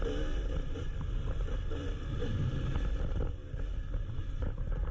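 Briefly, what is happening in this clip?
Enduro motorcycle engine revving up and down over and over as the bike is ridden hard along a rough dirt trail, with clattering and scraping from the bike over the bumps.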